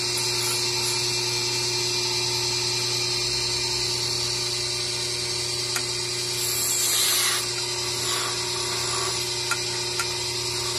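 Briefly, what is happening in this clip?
Wood lathe running with a steady hum as it spins a wooden goblet. Sandpaper held against the turning wood hisses in several bursts.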